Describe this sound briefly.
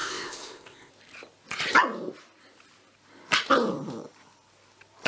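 A small, fluffy black puppy gives a string of short, high yapping barks mixed with growls, about six separate outbursts.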